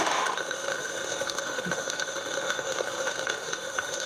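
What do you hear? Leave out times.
Rapid, irregular crackling and popping of many tiny explosions in a test tube, where manganese heptoxide formed from potassium permanganate and sulfuric acid reacts with the alcohol layered above it.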